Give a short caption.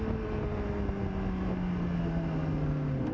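2005 Yamaha YZF-R6 inline-four engine at track speed through an aftermarket Roadsitalia silencer with no dB killer, held at high revs.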